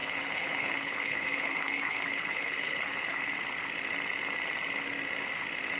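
Steady, even hiss with a faint low hum beneath it, the sound bed of an old-film-style logo intro.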